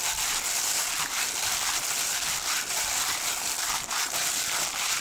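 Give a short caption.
Raw ground-meat filling with chopped garlic chives and leek being kneaded by hand in a glass bowl.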